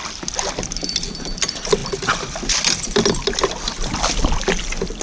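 Water splashing with irregular knocks against the kayak as a hooked largemouth bass thrashes at the surface beside it during the fight.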